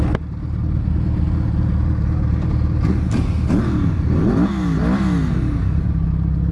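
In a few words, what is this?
motorcycle engine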